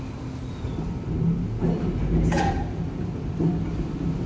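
Two-car Randen tram passing close at low speed: low rumble of the wheels and running gear with a motor hum, and a few clacks as the wheels cross rail joints and points, the loudest a sharp clack about halfway through.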